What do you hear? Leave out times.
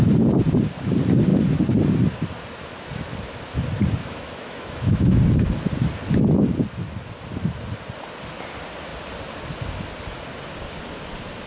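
Wind gusting on the microphone in several low bursts.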